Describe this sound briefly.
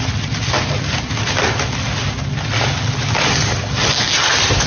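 Plastic bubble wrap being cut with scissors and pulled apart by hand, crinkling and crackling in irregular snips.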